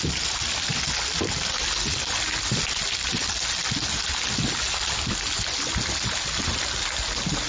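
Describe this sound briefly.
Pond spray fountain's jet falling back onto the water surface: a steady hiss of splashing water.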